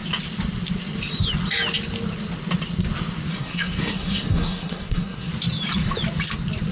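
Chickens clucking and chirping in short, scattered calls, with occasional clicks and knocks.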